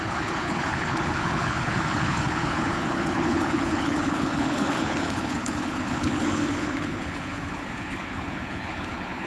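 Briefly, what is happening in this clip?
Hoofbeats of a horse working on a sand dressage arena.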